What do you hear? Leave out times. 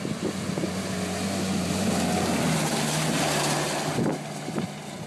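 Toyota Hilux 4WD ute's engine pulling hard through a shallow river crossing, with the rush of water thrown up by the tyres.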